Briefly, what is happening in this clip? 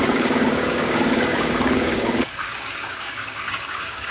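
Small tabletop fountain running: water trickling and splashing, over a steady hum from its 3 V submersible mini pump.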